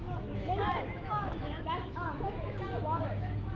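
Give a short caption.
Indistinct voices of several people talking and calling out around a swimming pool, with no single clear speaker.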